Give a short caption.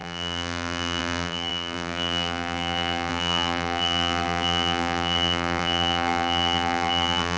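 Iveco city bus reversing slowly.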